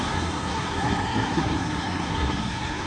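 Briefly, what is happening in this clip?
1964 International Harvester 706 gasoline tractor's six-cylinder engine running as the tractor is driven around, its note and level rising and falling a little.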